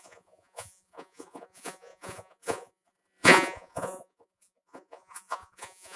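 Cardboard packaging and paper inserts being handled: scattered rustles, taps and light knocks, with one louder rustling scrape about three and a half seconds in.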